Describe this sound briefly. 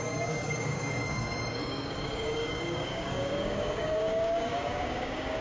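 Seibu 20000 series electric train pulling away, its Hitachi 3-level IGBT VVVF inverter and traction motors whining.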